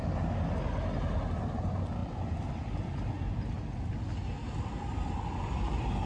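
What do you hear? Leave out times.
Street traffic.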